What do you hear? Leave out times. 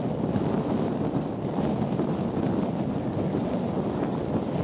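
Wind blowing across the microphone: a steady, rough, low noise that flutters in level. No animal calls or hoof sounds stand out above it.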